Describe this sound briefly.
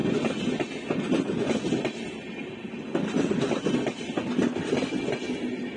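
Express train's passenger coaches passing at speed on the adjacent track without stopping: a loud, steady rumble with the rhythmic clatter of wheels over rail joints, swelling and easing as each coach goes by.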